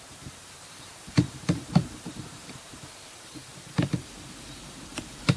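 A series of sharp, irregular knocks, in small clusters of two or three with pauses between them.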